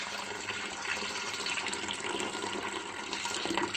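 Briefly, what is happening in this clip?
Water pouring steadily from a new steam boiler's skim tapping into a metal bucket, splashing into the water already in it. This is skimming: oily surface water, carrying the manufacturer's fabrication oils, is being drawn off the boiler.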